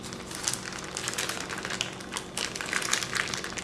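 Plastic zip-top bag crinkling in short, irregular rustles as it is handled and squeezed to press the air out.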